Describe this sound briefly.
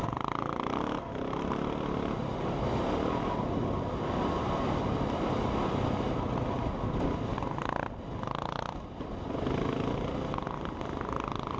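Off-road motorcycle engine running steadily under way.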